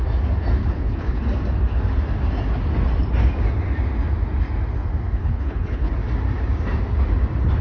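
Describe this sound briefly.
Double-stack container well cars of a freight train rolling past, the wheels clicking over the rail joints, with wind rumbling on the microphone.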